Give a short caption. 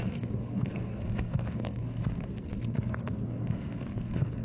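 Steady hum and hiss of a 1966 recorded telephone call.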